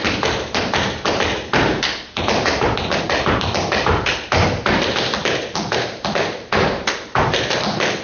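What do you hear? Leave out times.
Unaccompanied tap dancing: tap shoes striking the floor in quick, dense rhythmic runs.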